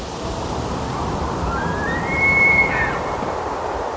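A bull elk bugling, the rutting call: a high, whistle-like tone that climbs, holds for about a second and then drops away. Under it runs a steady low rush of background noise.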